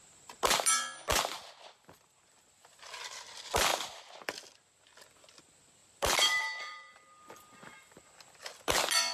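A .22 rimfire pistol fires a string of about five sharp, unevenly spaced shots at steel plates. Each shot is followed by the ring of a struck steel target.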